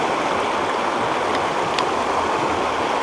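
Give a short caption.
Creek riffle running over stones.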